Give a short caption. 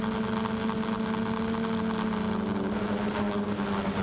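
Electric motors and propellers of an FPV multirotor drone humming steadily, recorded by the onboard GoPro. The pitch steps up and down a few times as the throttle changes, over a constant hiss.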